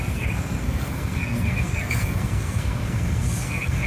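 Outdoor background with a steady low rumble and faint high chirps in short runs of three or four, heard three times.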